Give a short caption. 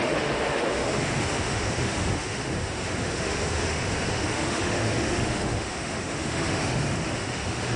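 Hurricane-force wind blowing through trees with driving rain, a steady heavy rush, with the wind also buffeting the microphone.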